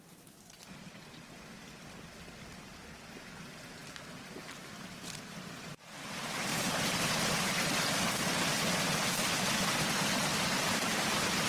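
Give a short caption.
Water rushing over a beaver dam.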